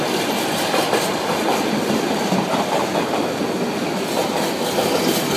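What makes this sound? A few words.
freight train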